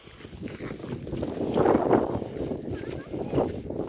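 Wind buffeting a phone's microphone outdoors, a low, uneven rumble that swells in the middle.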